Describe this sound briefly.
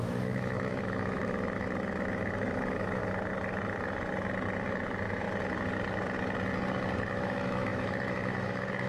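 Quad bike (ATV) engine running at a steady, even speed while wading through water.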